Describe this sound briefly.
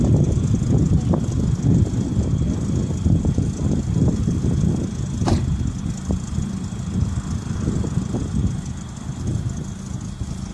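Tracker's engine revving hard in two bursts, pitch rising and falling, with a hiss from the rear wheels spinning in sand as the two-wheel-drive SUV strains on a tow strap to pull a stuck pickup. Before the revs, a low uneven rumble with a couple of single knocks.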